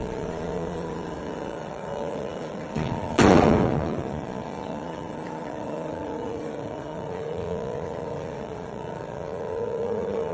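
Steady hum of metal-workshop machinery, with a sharp loud bang about three and a half seconds in and a smaller knock just before it.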